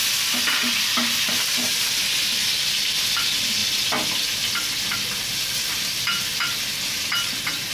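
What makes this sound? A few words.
frying onions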